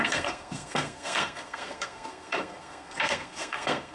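Aluminium track-saw guide rails and their metal connector brackets being slid and knocked together on a wooden workbench: about six sharp clicks and clunks with light scraping between them.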